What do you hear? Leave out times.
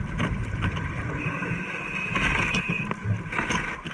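Scuba regulator breathing heard underwater.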